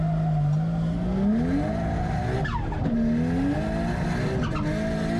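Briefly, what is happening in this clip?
Drift car engine, heard from inside the cabin, revving hard under throttle, its pitch climbing and falling sharply several times as the revs swing through the run. Tyres squeal and skid underneath as the car drifts and smokes its rear tyres.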